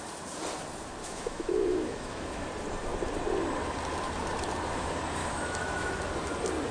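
Pigeons cooing, about three low coos spread over a few seconds, over a steady low hum of open-air background noise.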